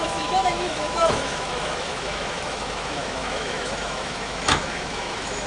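A car door shuts with a single thump near the end, over the steady sound of cars idling and faint voices.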